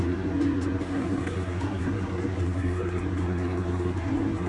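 Steady low mechanical hum with a constant higher tone above it, over an even hiss. A light click sounds near the end.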